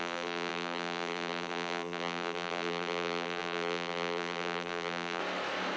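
Oil extractor's suction hose sucking oil out of a Cat D7G dozer's transmission housing: a loud, steady rushing hiss with a low hum under it.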